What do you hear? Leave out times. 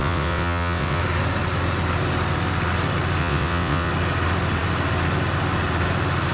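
Allis-Chalmers 200 tractor's diesel engine running steadily as it powers a New Idea square baler, a constant low drone under a wash of machine noise.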